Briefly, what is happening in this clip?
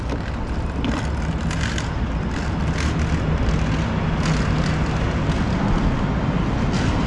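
Outdoor town-square ambience: a steady low rumble with scattered faint clicks and ticks.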